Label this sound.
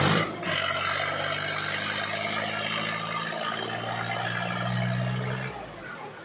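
tractor engine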